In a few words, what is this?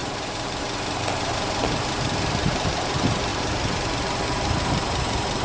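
car engine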